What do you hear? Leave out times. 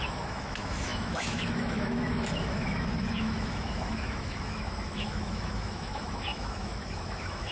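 Insects trilling steadily, with scattered short bird chirps.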